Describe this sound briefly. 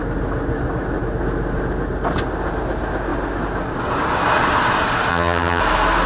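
Lorry engine running and wet-road cab noise as the truck drives slowly.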